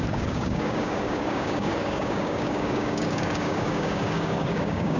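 Wind buffeting the microphone over choppy open water around a boat; the heaviest gusting eases about half a second in. A faint steady low hum runs underneath.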